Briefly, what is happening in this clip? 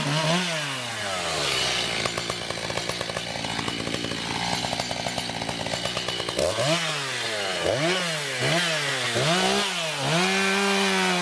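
Echo CS-590 Timber Wolf two-stroke chainsaw running at full throttle while cutting through a log, its pitch sagging a little under load.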